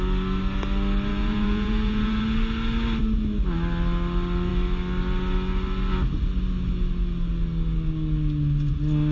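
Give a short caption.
Mini Cooper engine driven hard on a race track, its pitch climbing under acceleration and sinking as it slows, with two sudden drops at gear changes, over steady road and wind noise.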